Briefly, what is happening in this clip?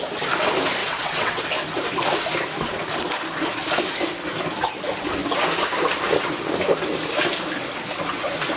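Water splashing and sloshing in a shallow inflatable kiddie pool as two small children slap and kick at it, an uneven run of small splashes.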